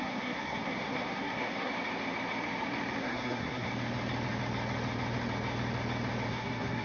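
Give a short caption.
2011 Cummins ISB 6.7-litre inline-six turbo diesel running steadily on a test stand, which the seller says runs excellent. It grows louder.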